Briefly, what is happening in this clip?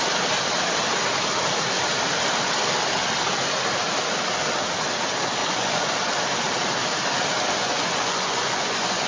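Kobashi drive harrow puddling a flooded rice paddy: its rotating tines churn muddy water in a loud, steady rushing wash, with the tractor's engine running beneath.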